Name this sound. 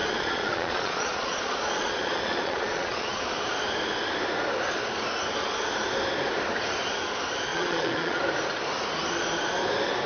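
RC truck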